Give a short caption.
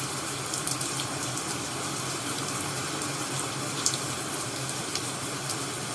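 Crackling wood-fire ambience: a steady rushing hiss with scattered sharp pops of burning firewood.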